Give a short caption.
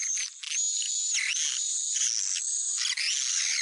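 Swiftlet lure call recording: a dense, unbroken twittering of overlapping high chirps and short gliding whistles, the calling sound played to draw swiftlets into a swiftlet house.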